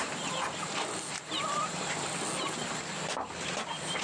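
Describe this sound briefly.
Chickens clucking in short scattered calls.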